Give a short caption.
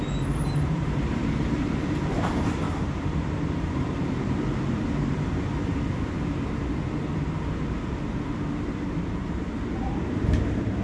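Cologne Stadtbahn light-rail car standing at a platform, its onboard equipment giving a steady hum.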